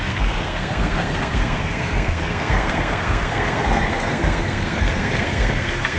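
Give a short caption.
Small waterfall trickling and splashing down a rock face.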